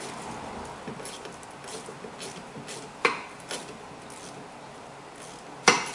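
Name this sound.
ratchet wrench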